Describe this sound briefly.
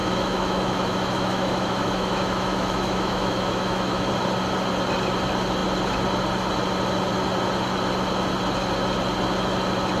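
Steady room hum and hiss with a held low tone, unchanging throughout, and no other sounds.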